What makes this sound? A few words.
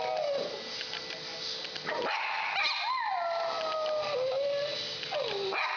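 dog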